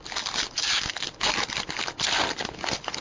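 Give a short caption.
A 2011-12 Panini NBA Hoops foil card pack wrapper crinkling and tearing as it is ripped open by hand, in a rapid run of crackles.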